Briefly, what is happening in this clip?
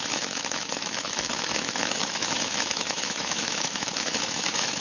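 Ground fountain fireworks spraying, a loud steady hiss thick with crackle.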